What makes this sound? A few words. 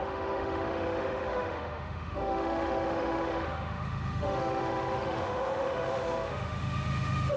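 train horn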